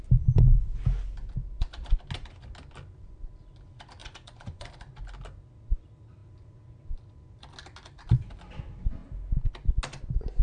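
Computer keyboard typing in short bursts of rapid key clicks separated by brief pauses, as a search query is typed in. A couple of dull low thumps come near the start and again about eight seconds in.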